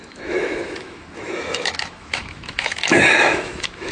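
A man breathing hard, with a loud breathy exhale about three seconds in, while a few sharp metallic clicks come from a fish lip-grip tool being handled and unclipped from a hanging scale.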